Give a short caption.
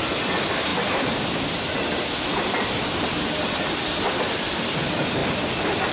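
Double-stack container freight cars rolling steadily past close by, with the continuous noise of steel wheels on the rails. Under it runs a steady high hiss from an air leak on a locomotive standing nearby.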